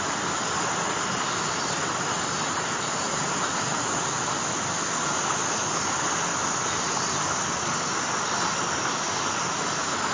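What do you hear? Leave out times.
Steady chorus of summer cicadas, a continuous high shrill, over an even rushing hiss.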